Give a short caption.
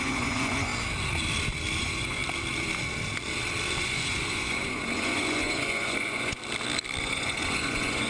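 Flat-track racing motorcycle's engine heard close up from on board, repeatedly revving up on the straights and easing off into the turns.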